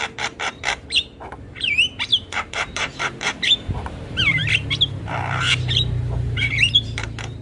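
Javan myna (jalak kebo) chattering: quick strings of sharp clicking notes mixed with short gliding whistles, and a harsh rasping call about halfway through. A low rumble sits underneath through the second half.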